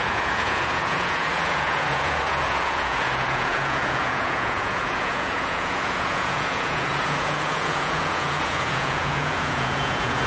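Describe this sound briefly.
Steady city street traffic.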